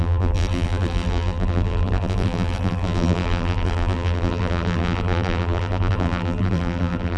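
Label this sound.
freight train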